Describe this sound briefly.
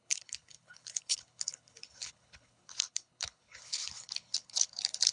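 A Panini Absolute Baseball card box and its foil card packs being torn open and crinkled by hand. The tearing and rustling comes in repeated bursts.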